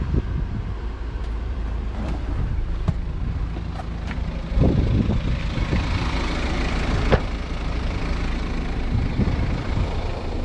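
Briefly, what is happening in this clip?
BMW SUV's engine idling steadily as a low hum, with scattered knocks and clicks of handling.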